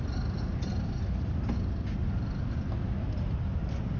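Steady road traffic noise from passing cars and motorbikes, a low, even hum of engines and tyres.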